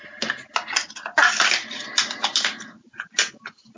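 Packaging and small items being handled, a run of quick crinkles, rustles and clicks, busiest in the middle second or two.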